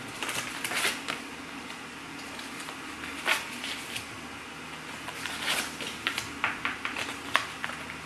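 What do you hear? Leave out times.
Paper sticker sheets rustling and flicking as they are thumbed through in cardboard bins and pulled out, with scattered light taps and clicks over a steady low hum.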